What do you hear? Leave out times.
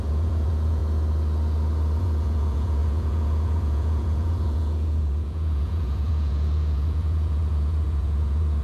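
Cessna 172's piston engine and propeller droning steadily in flight, heard from inside the cabin.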